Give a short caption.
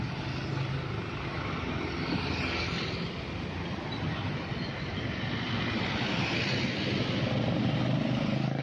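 Busy road traffic passing close by: a steady stream of small motorbikes, scooters and cars.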